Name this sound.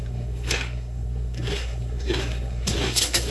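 chip chewing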